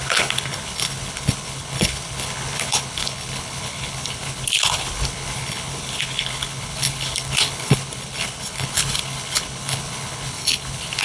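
Tegaderm transparent film dressing being peeled off skin by gloved fingers: scattered faint crackles and crinkles of the plastic film, a few seconds apart, over a faint steady low hum.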